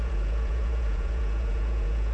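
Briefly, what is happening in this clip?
Ford Focus ST mk2's 2.5-litre turbocharged five-cylinder engine idling steadily just after a cold start, breathing through an aftermarket Ramair intake with an open cone filter.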